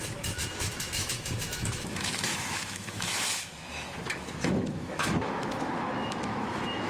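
A wire shopping cart rattling as it is pushed, with quick clattering clicks, then steady vehicle traffic noise outdoors with a couple of knocks.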